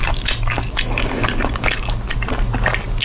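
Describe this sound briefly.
Close-miked eating of braised snails by hand: a dense, irregular run of clicks and crunches as the shells are pried apart and the meat is bitten, with chewing throughout.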